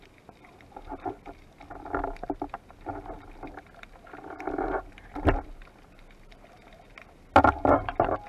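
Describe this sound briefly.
A speargun firing underwater.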